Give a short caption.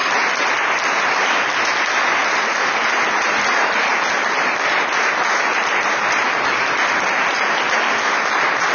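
Audience applauding, a dense and steady clapping that holds throughout.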